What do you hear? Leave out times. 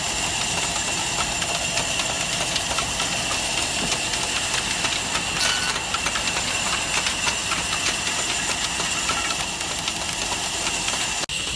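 Tractor engine running steadily, driving a band saw through a long flat belt while logs are fed through and sawn, with a steady high whine over the engine.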